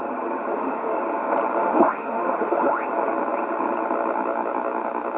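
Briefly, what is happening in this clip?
Yaesu HF transceiver receiving on single sideband.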